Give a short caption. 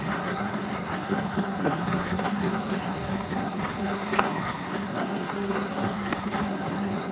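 Small benchtop metal lathe running steadily with a motor hum, spinning a rotary grater drum in its chuck while a carrot is pressed onto the cutting blades and grated with a continuous rasp.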